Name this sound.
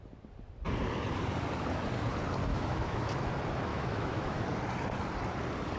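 weir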